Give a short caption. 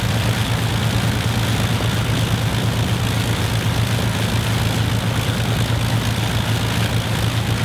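De Havilland Mosquito's Rolls-Royce Merlin V12 engines running on the ground with the propellers turning, a loud steady drone.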